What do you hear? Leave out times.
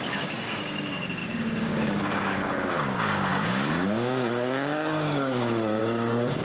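Rally car engine approaching at full throttle, its note dropping and climbing again through a bend as it shifts gear, with some tyre squeal.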